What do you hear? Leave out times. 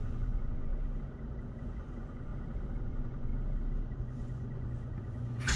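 Car running at low speed, heard from inside the cabin as a steady low engine and road hum.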